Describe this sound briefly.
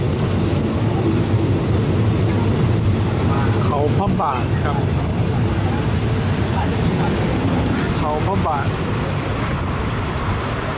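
Passenger train running on the rails, heard through an open carriage window.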